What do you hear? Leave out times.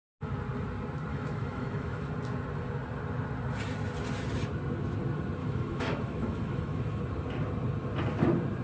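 Pellet grill running in smoke mode during start-up, its fan giving a steady rushing noise, with a few metal knocks and clunks.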